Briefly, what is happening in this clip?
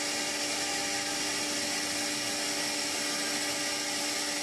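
CNC router's electric spindle running steadily at speed while its bit cuts a slot into a white-faced wooden disc: a steady whine of several high and low tones over a continuous cutting hiss.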